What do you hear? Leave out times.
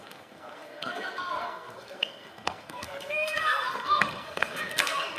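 Floorball play in a sports hall: sneakers squeaking on the court floor, sharp clacks of sticks striking the plastic ball, and players' shouts.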